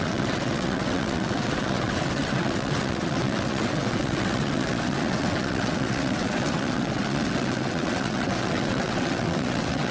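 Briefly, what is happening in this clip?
Both engines of a twin-engine propeller aircraft running steadily at low power as it taxis.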